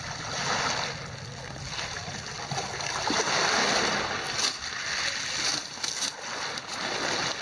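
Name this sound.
waves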